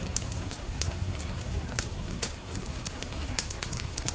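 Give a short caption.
Wood fire crackling with frequent scattered sharp pops, over a steady hiss of light rain and a low rumble.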